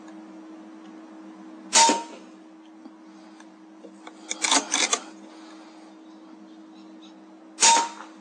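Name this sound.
air rifle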